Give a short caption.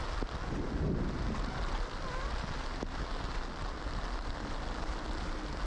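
Heavy rain falling steadily on the umbrella and the wet road, with wind rumbling on the microphone.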